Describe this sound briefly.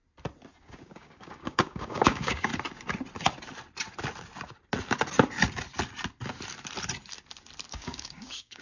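A cardboard trading-card blaster box is torn open and plastic card-pack wrappers are ripped and crinkled by hand. The crackling and tearing comes in spells.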